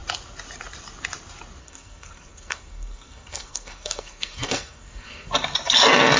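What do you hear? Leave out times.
Handling noise of small objects.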